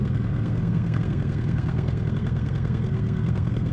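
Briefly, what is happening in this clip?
Outboard motor running steadily at low trolling speed, an even drone that doesn't change.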